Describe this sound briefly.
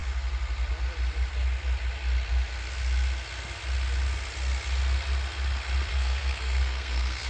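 Diesel tractor engines working under load as a Massey Ferguson 385 and an ATS 290 pull disc harrows.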